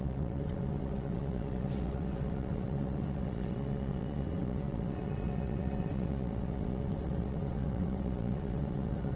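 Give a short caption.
Inside a regional train running into its terminus station: a steady engine and running hum with a few sharp clicks from the wheels over rail joints.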